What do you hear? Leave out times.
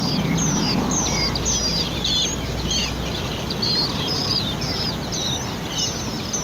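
Nestling songbirds begging at the nest.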